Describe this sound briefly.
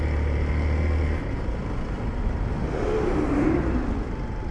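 Motorcycle engine running under way, its pitch rising and falling with throttle and gear changes, over a heavy wind rumble on the rider's microphone.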